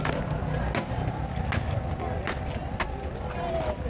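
A series of six sharp knocks, roughly one every three quarters of a second and unevenly spaced, over a steady low rumble.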